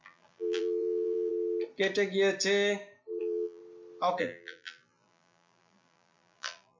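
A steady two-note telephone line tone held for about a second, then broken by a brief voice and heard again, louder at first and then quieter. Two sharp clicks come near the end.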